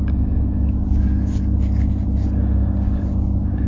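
Steady low rumble of wind buffeting the camera microphone, with a few faint light clicks.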